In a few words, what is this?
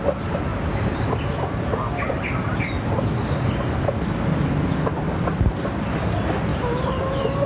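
chicken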